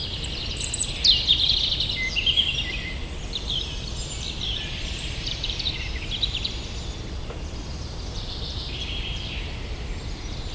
Unnamed Road, Forbach, Deutschland - Rote Lache - Black Forest, morning birds
Black Forest morning atmosphere, birds
Forbach, Germany, 24 April 2019